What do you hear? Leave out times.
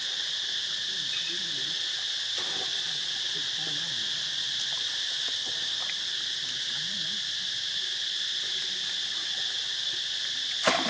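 Steady high-pitched drone of an insect chorus. A few short sharp noises break through it.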